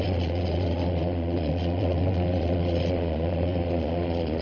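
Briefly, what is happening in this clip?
2009 Hummer H3T Alpha's V8 engine running steadily at low revs as the truck crawls over a rocky dirt trail, with scattered clicks and rattles.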